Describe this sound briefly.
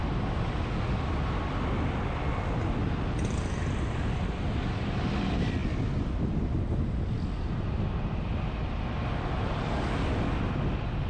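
Steady wind rumble on a GoPro's microphone while riding through street traffic, with motorbikes and cars passing.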